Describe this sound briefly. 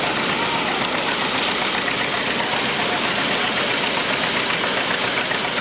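Engine-driven rice threshing machine running steadily while rice bundles are fed into it, a dense, even mechanical noise.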